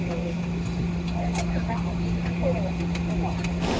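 Steady low hum and rumble inside the cabin of a parked or slow-moving Boeing 777-300ER, with faint passenger voices in the background. The hum cuts off just before the end and gives way to louder, busier cabin noise.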